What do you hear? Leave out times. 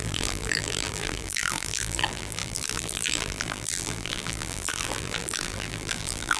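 Biting and chewing a deep-fried scorpion close to the microphone: irregular, sharp, crackling crunches of its crisp fried shell.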